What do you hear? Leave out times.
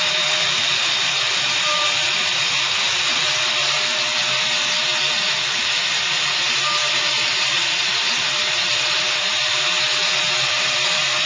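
CNC router spindle and cutter milling 19 mm MDF: a steady whine over a continuous cutting noise.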